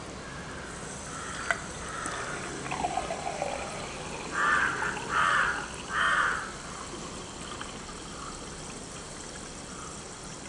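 Soda water poured from a plastic bottle into a glass beer mug, splashing and filling. There are three louder gurgles close together around the middle.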